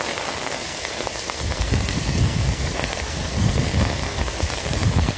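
Heavy rain falling on wet ground, puddles and foliage: a steady hiss of drops with scattered sharp, close drips. From about one and a half seconds in, gusty wind rumbles on the microphone.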